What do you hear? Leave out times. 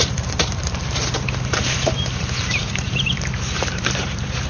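Rural outdoor ambience: birds chirping briefly now and then over a low steady hum, with scattered light clicks and knocks from a knife cutting fish on a wooden chopping board.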